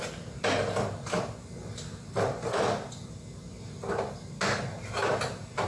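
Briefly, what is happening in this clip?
Containers and items knocking and clattering inside an open refrigerator as it is rummaged through: a string of separate knocks.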